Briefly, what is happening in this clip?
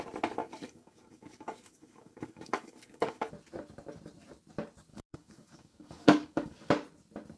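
Wooden spoon stirring and scraping sticky dough in a glass bowl, with irregular soft taps and knocks of the spoon against the glass.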